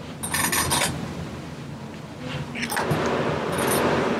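A short, soft rubbing rustle near the start, then near silence. About three seconds in comes a single click, followed by a faint steady hiss.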